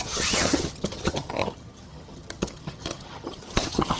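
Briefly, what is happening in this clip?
Packing tape being picked at and peeled off a cardboard shipping box by hand: scratchy clicks and crinkling, with a few longer tearing rips as strips of tape come away.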